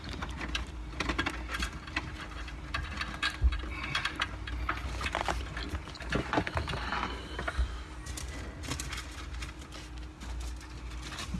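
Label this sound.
cable handling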